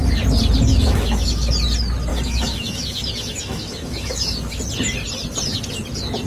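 Many small caged songbirds chirping together: a dense, overlapping run of short, high chirps, many sliding downward.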